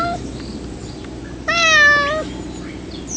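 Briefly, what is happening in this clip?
Two cats meowing.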